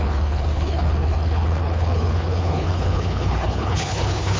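Amtrak EMD F59PHI diesel locomotive 463 running under power as its train pulls out, a steady low engine drone with a faint whine slowly rising in pitch. A short hiss comes near the end.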